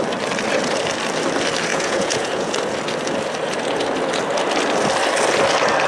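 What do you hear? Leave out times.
Wind and road noise of riding a bicycle.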